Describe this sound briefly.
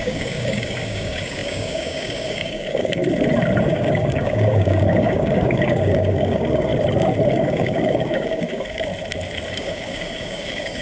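Scuba diver's regulator breathing underwater: a hiss on each inhale.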